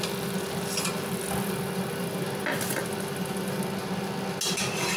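A few light clinks of kitchenware, one pair and then a louder pair about two seconds later, over a steady low hum.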